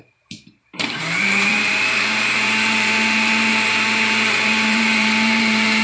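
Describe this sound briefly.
Electric countertop blender blending a shake: a few light clicks and knocks.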